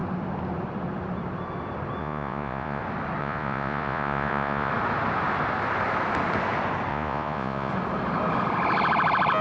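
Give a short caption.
Emergency siren on a fire battalion chief's response vehicle moving through traffic, over the sound of passing cars.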